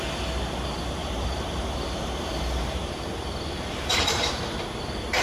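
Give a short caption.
Steady low rumble of a lorry's diesel engine idling during night-time unloading.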